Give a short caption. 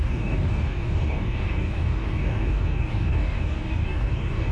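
Cab noise of an NS VIRM double-deck electric train running on the track.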